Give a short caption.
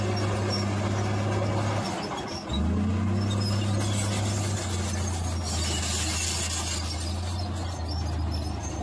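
Heavy diesel engines of a tipping dump truck and a Komatsu D53P crawler bulldozer running steadily in a low drone.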